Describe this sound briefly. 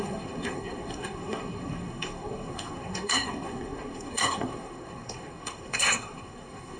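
Metal spoons and a fork clinking and scraping against glass serving dishes: four sharp clinks.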